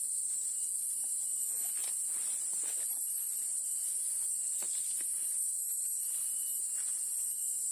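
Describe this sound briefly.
Cicadas droning in a steady, shrill chorus.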